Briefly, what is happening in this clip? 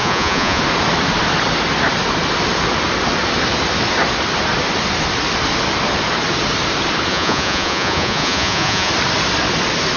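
Waterfall pouring and splashing in a steady rush.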